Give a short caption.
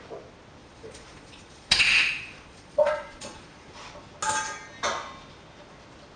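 Sharp metallic clinks and rattles from a stainless steel dog bowl on a tile floor as a puppy eats kibble from it, about a dozen, each ringing briefly.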